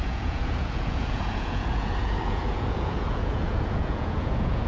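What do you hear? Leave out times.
Road traffic on a multi-lane city street.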